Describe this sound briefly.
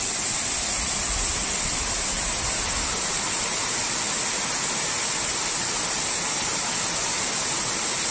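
Clear mountain stream rushing and cascading over boulders in small falls, a steady even rush of water.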